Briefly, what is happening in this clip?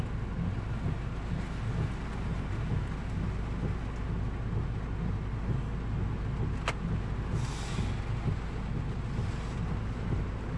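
Heavy rain falling on a car and the flooded road, heard from inside the cabin over a steady low rumble from the car.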